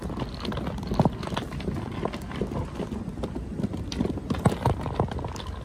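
Wheeled suitcase rolling over stone paving, its wheels rumbling steadily and clacking irregularly over the joints between the slabs.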